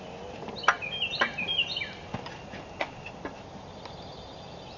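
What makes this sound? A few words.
bird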